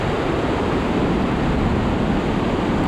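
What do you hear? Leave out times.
Iguazu River rapids and waterfalls rushing in a loud, steady, unbroken wash of white noise.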